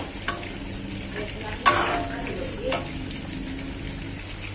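Spatula scraping and knocking against a metal wok while a thick rice-flour sate sauce is stirred, a few separate strokes with the loudest about two seconds in, over a steady low hiss from the pan.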